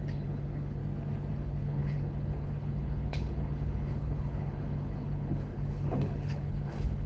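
Small plastic clicks and knocks from handling a toy wrist-mounted disc launcher, a few scattered ones with the loudest about five and a half seconds in, over a steady low hum.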